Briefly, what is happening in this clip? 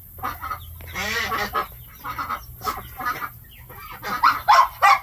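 Ducks quacking in short calls, scattered throughout, with two louder runs of rapid calls.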